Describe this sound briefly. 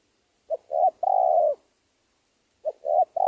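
Spotted dove cooing its rival-challenging territorial call.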